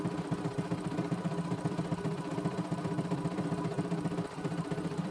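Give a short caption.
CNY E900 computerized embroidery machine stitching a test design: rapid, even needle strokes over a steady motor hum. The seller judges the test run to be smooth and free of trouble.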